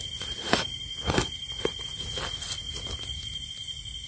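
Steady, high-pitched insect drone with an evenly pulsing shrill layer, broken by three short, sharp crackles in the first two seconds.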